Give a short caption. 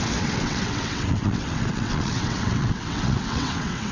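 Motorcycle riding at road speed: steady wind rush buffeting the microphone over the engine and tyre noise.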